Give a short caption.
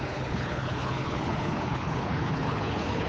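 Passing road traffic, growing gradually louder as a truck's engine draws near, with a low steady engine hum under the noise.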